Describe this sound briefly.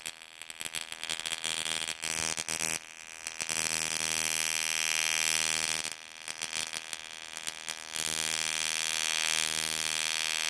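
Flyback-transformer high-voltage generator buzzing steadily while an electric arc crackles and hisses between the wire electrodes. The arc comes in bursts: a few short ones early on.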